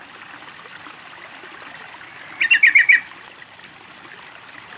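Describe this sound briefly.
Yellow-vented bulbul (trucukan) calling.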